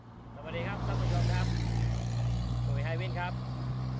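Steady low hum of a motor vehicle engine running close by. It fades in over the first second and then holds at a loud level, with brief snatches of a voice over it.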